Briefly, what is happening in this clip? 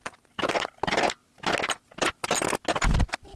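Leatherworking hand tools on leather over a cutting mat: two spells of fast scraping strokes.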